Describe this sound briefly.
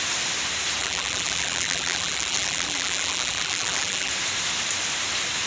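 Steady rain falling: an even, unbroken hiss of many drops.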